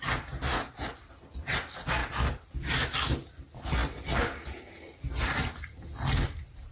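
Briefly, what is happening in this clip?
Fish-skin scraper dragged in short, repeated strokes over the inside of a bass skin, tearing off the meat and fat still attached.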